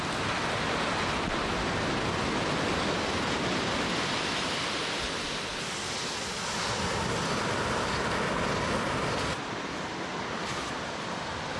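Surf washing onto a beach, swelling and easing twice, with wind buffeting the microphone. A single brief knock comes about a second in.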